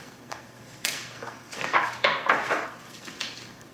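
Hardcover picture book being opened and its pages turned by hand: a quick run of paper swishes and rustles, loudest about two seconds in.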